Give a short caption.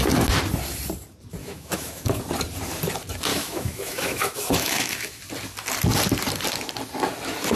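A cardboard shipping box being opened by hand: tape tearing, cardboard flaps and a cardboard insert scraping and rubbing, and plastic packing crinkling, in irregular bursts with short pauses.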